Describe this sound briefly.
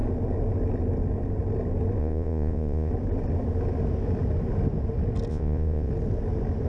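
Steady low rumble of wind on a bike-mounted action camera's microphone, mixed with tyres rolling on a paved path while cycling.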